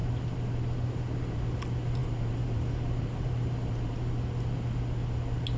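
A steady low hum under an even hiss, with two faint ticks, one about one and a half seconds in and one near the end.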